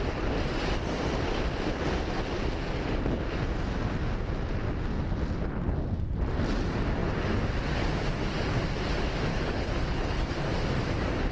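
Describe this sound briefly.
Loud, steady wind noise from air rushing over the microphone of a camera riding on a flying Easy Glider RC model.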